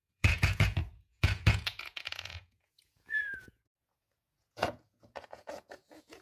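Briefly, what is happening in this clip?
A plastic water bottle banged down again and again on a wooden tabletop.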